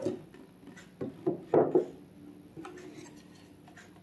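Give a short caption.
Small solid-wood folding table being turned over and set down on a wooden tabletop.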